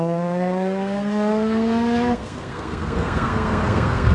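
Mitsubishi Evo V's twin-charged (supercharged and turbocharged) four-cylinder engine heard from inside the cabin under hard acceleration: the engine note climbs steadily in pitch, then breaks off abruptly a little over two seconds in. It picks up again as a rougher, noisier engine sound at a lower pitch.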